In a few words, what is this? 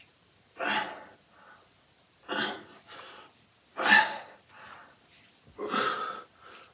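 breathing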